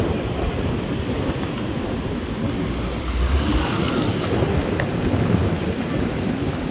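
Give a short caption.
Wind buffeting the phone's microphone outdoors: a steady low rumbling hiss.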